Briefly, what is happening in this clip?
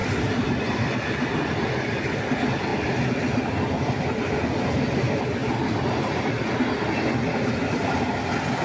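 Intermodal freight train's container and tank-container wagons passing at speed close by, a steady loud rush with wheels clattering over the rail joints.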